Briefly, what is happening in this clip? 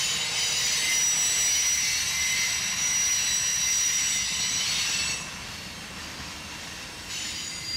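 Freight cars of a mixed freight train (tank cars and covered hoppers) rolling past on jointed track.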